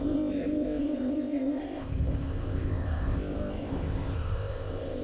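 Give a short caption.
Rotary engine of a Mk1 Ford Escort accelerating hard through the gears.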